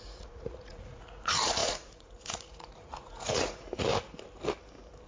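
Biting into and chewing a crisp kerupuk Kediri cracker dipped in peanut sambal: one loud crunch nearly one and a half seconds in, then a run of sharp crunches about every half second to a second as it is chewed.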